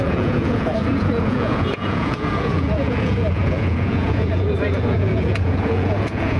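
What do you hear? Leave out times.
Busy outdoor market ambience: background chatter of several voices over a steadily running vehicle engine, with sharp knocks now and then.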